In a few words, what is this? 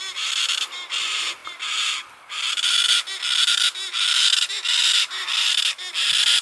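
galah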